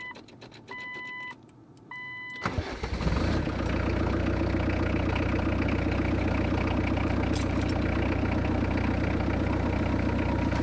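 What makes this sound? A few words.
diesel engine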